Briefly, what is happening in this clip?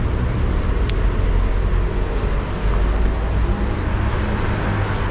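Steady low rumble of wind on the microphone and wheels rolling over cobbled streets while riding.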